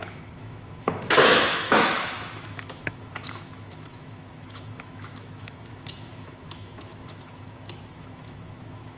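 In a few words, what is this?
ratchet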